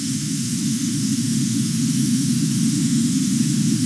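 Steady, unchanging hiss with a low hum beneath it: the background noise of the recording, with no distinct event.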